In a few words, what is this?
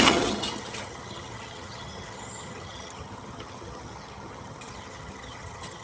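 motor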